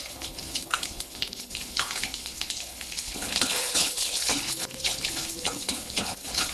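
Mustard seeds and urad dal crackling and sizzling in hot oil in a kadai as a spoon stirs them around the pan: the tempering for a curry.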